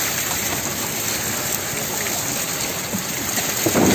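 Water splashing and churning as a mass of fish thrashes in the hauled-in ring net alongside the fishing boat. It gets suddenly louder near the end.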